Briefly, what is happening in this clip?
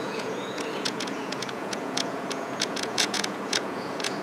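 A steady buzzing hum.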